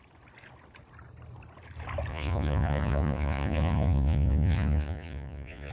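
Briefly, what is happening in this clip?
Shallow water at the shoreline lapping and sloshing.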